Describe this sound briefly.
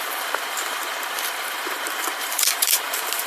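Kitchen knife chopping lettuce on a plastic cutting board.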